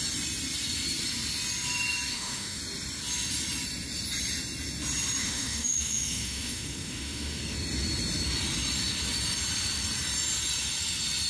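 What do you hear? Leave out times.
Freight train of covered hopper cars rolling past, its wheels screeching with several steady high-pitched squeal tones over the continuous rumble and rattle of the cars.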